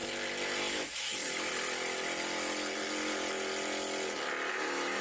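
A person's lips flapping in a steady buzzing lip trill ('brrr'), blown with one hand pressing the cheek: a lip-relaxation warm-up for trumpet playing. Two long breaths of it, broken briefly about a second in, at a fairly steady pitch.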